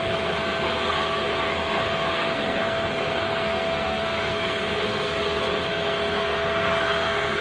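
Sawmill band saw running steadily while a slab of pulai wood is fed through it: a constant whine over the machine's noise.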